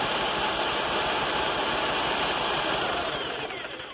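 Cordless drill spinning a GX200-clone single-cylinder engine with a 3D-printed PLA flywheel over at speed, a steady whirring churn; it slows and fades out near the end. The engine turns over without firing: no spark, which the owner puts down to a junk flywheel magnet or a dead coil.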